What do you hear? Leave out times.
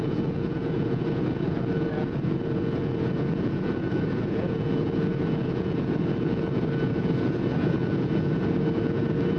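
Steady in-flight cabin noise of a Boeing 737, heard from a window seat beside the wing: a low rush of engine and airflow with a faint steady whine above it.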